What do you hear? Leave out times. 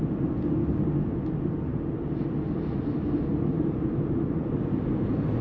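Cabin noise of a Mercedes EQB 350 4MATIC electric SUV on the move: a steady, low tyre-and-road rumble that holds even throughout.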